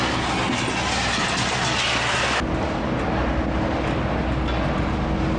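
Cabin noise inside an ATR 42-600 turboprop airliner taxiing after landing: steady engine and airframe noise with fine rattling. About halfway through it changes abruptly to a quieter, duller hum with a steady low tone.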